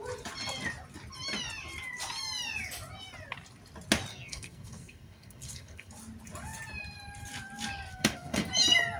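Domestic cat meowing faintly: a few short falling calls about one to two seconds in and one long, drawn-out call near the end, with faint clicks of a cat eating from a plastic bowl in between.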